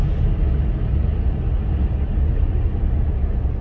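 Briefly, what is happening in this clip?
Steady low rumble of a car being driven in traffic, engine and tyre noise.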